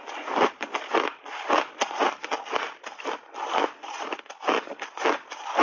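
Chewing a mouthful of crunchy refrozen pink berry shaved ice: a fast, irregular run of crisp crunches, several a second.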